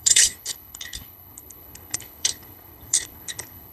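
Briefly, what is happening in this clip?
Small metal and plastic gear clinking and knocking irregularly as it is handled and packed into a plastic tub.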